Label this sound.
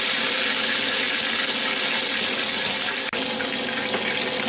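frying oil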